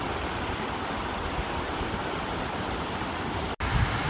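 Steady rushing of a tall waterfall cascading down a cliff. It breaks off for an instant near the end, after which low rumbles come in.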